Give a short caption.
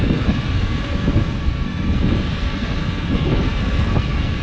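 Tractor engine running steadily, a low rumble with a faint constant whine over it, and a few sharp knocks and clunks.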